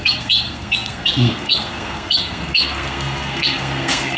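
A day-old chick of a Brahma-cross rooster and a laying hen peeps in short, high notes, about two a second, while it pecks at its feed.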